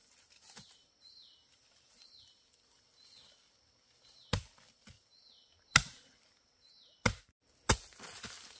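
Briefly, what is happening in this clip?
A hoe chopping into earth to dig out a bamboo shoot.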